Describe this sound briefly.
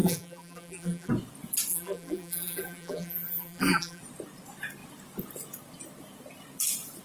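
Eating noises: scattered wet chewing clicks and lip smacks from a person eating fried catfish and rice by hand.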